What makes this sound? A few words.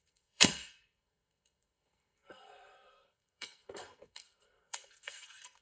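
bow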